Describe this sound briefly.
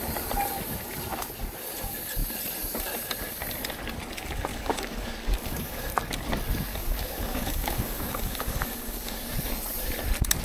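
Mountain bike rolling down a dirt singletrack: tyres rumbling over dirt, roots and leaves, with frequent clicks and rattles from the bike as it bounces over the ground.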